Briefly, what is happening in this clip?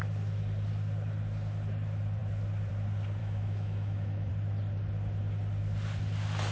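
Machinery running with a steady low drone that holds at one pitch throughout.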